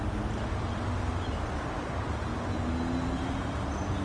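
Cars and a pickup truck driving across a railroad grade crossing. Their engines run over a steady low rumble, with the pitch rising slightly as they go.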